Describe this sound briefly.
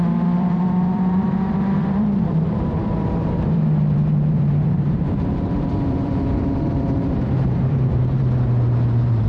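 Yamaha XSR900 three-cylinder engine through an Arrow aftermarket exhaust, recorded right at the silencer while riding.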